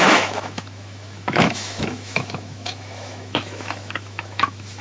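Small plastic toy figures and wooden toy furniture handled on a tabletop: a loud rustle at the start, then a string of light, scattered clicks and taps as pieces are picked up and set down.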